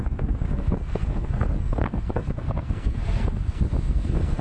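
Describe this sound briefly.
Heavy wind buffeting the microphone at the open window of a moving train carriage: a loud, low rumble, with many irregular clicks and knocks over it.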